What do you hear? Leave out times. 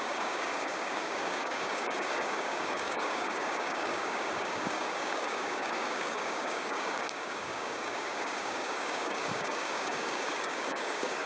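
Steady rush of a fast river flowing over rocks below a footbridge.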